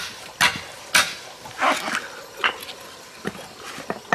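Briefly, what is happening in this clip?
Hammer driving nails into round wooden poles.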